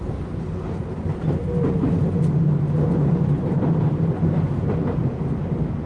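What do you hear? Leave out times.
Tobu 8000 series electric train running, heard inside motor car MoHa 8270: a steady rumble of wheels and traction motors with scattered rattles.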